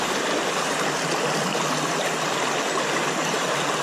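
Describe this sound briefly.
Shallow river riffle: water running steadily over rocks.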